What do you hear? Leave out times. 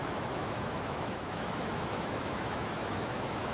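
Steady rush of moving water, even and unbroken throughout.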